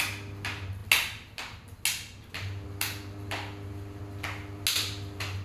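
A child doing jumping jacks with an overhead clap: sharp hand claps alternating with bare feet landing on a stone floor, about two sounds a second, over a steady low hum.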